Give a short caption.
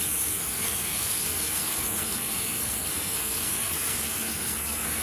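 Many fountain jets spraying and splashing back into a shallow basin, a steady rushing hiss of falling water.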